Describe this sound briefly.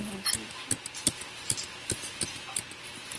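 Computer keyboard typing: scattered quick key clicks, irregular.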